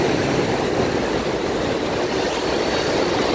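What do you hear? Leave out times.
Steady rush of ocean surf breaking and washing up the sand.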